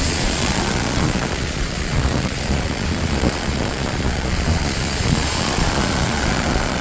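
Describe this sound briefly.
Small surf washing onto a sandy beach, with wind buffeting the microphone in a steady low rumble.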